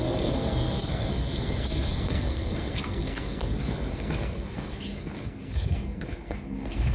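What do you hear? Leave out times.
Steady machine running noise.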